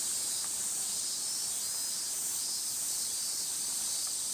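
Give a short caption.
A chorus of summer cicadas: a steady, high-pitched buzzing drone with a faint pulsing.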